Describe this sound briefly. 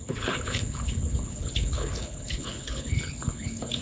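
A toddler chewing a mouthful of rice with her mouth open: soft wet smacking and small clicks of lips and tongue, close to the microphone.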